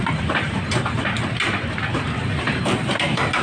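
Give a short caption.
A cleaver chopping roasted meat on a wooden chopping board: irregular sharp knocks over steady street traffic noise, with voices talking in the background.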